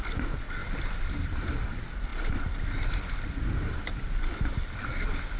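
Rowing shell under way: steady wind on the microphone and water rushing past the hull, with a few sharp knocks from the boat as the crew rows.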